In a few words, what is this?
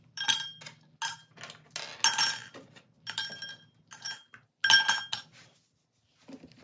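glass jar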